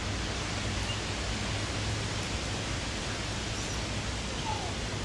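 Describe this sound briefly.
Steady outdoor background noise, an even rushing hiss, with a few faint short chirps scattered through it.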